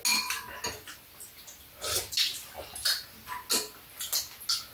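Eating at a table: metal chopsticks and spoons clicking and clinking against bowls and a steel dish, irregular short clicks several times a second with mouth sounds of chewing, the loudest clink about a third of a second in.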